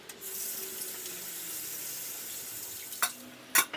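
Kitchen tap running into a sink, a steady hiss of water, then sharp clanks of stainless-steel bowls near the end.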